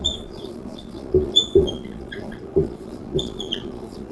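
Marker squeaking and tapping on a whiteboard during writing: short, scattered high squeaks with soft knocks from the strokes.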